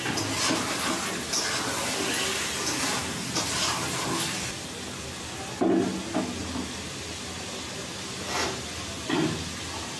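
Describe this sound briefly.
Chicken in masala sizzling steadily as it fries in a steel kadai.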